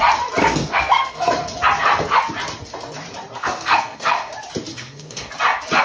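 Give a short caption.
Pugs barking and yipping excitedly, many short, high barks coming in quick succession.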